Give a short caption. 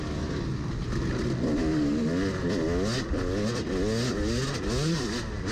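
Yamaha motocross bike engine heard from on board, revving up and down over and over as the rider accelerates, shifts and backs off around a dirt track.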